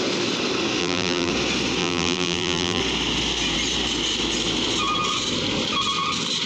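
Loaded dump truck carrying oil palm fruit bunches driving slowly past close by, its engine running with a steady low rumble. Brief high squeaks come a few times from about five seconds in.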